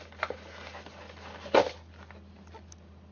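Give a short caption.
Bubble wrap and plastic packaging crinkling and rustling as it is handled and pulled open.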